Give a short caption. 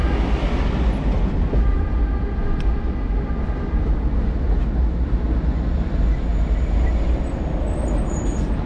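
Steady road and engine rumble of a car driving in slow city traffic, heard from inside the car.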